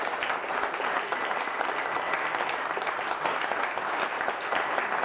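An audience applauding, many people clapping at once.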